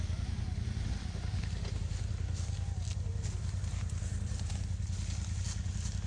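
Polaris Sportsman 1000 ATV's V-twin engine idling steadily. A few brief scratchy rustles of glove wrist straps being fastened come in the middle and near the end.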